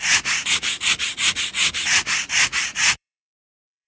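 Bristle brush scrubbing in quick, even back-and-forth strokes, about four a second, that stop abruptly about three seconds in.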